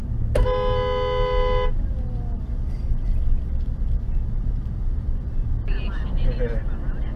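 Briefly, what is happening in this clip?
Steady road and engine rumble inside a moving car.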